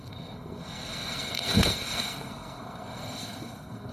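Six iron striking a golf ball cleanly out of a fairway bunker: a single sharp, crisp strike about two seconds in, just after a lighter tick, followed by a brief hiss of sand. The club takes the ball first and the sand after, a clean ball-first strike.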